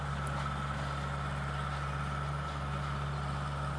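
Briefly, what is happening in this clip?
Diesel engine of a digger (hydraulic excavator) running steadily, a low even hum with a faint higher whine over it.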